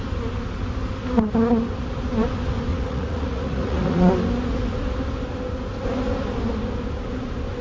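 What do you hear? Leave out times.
Dense buzzing of a honey bee swarm freshly dumped out of a basket onto a board, with individual bees flying close past now and then, briefly louder.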